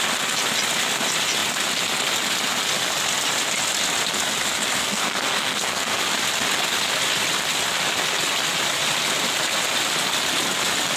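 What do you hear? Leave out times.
Heavy rain falling steadily on wet ground and puddles, an even hiss.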